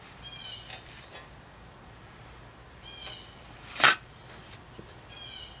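A bird's short, falling, mewing call, given three times. About halfway through comes a single loud, sharp rasp.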